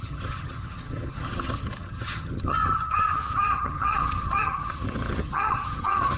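A domestic cat purring steadily as it is stroked. About halfway through, a bird calls in a run of short, pitched calls, about two a second, and the last two calls are the loudest.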